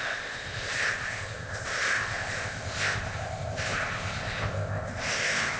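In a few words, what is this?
rake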